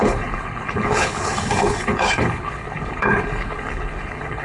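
Metal spoon stirring a thick chicken curry in a metal pot, knocking and scraping against the pot several times, with one sharp ringing clank about three seconds in.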